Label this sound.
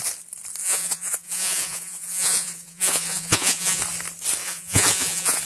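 footsteps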